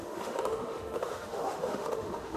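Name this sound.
skateboard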